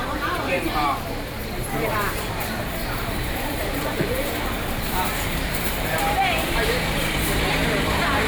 Sanfeng Central St., Kaohsiung City - Shopping Street
Traditional goods and food shopping street, Traffic Sound
Kaohsiung City, Taiwan, 16 May 2014